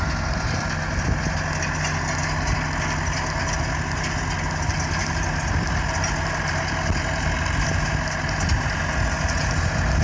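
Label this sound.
backhoe engine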